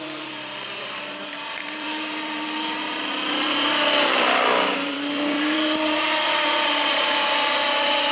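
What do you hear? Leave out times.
Align T-Rex 550 radio-controlled helicopter in flight: a steady high whine from its motor and gears over the buzz of the spinning rotor blades.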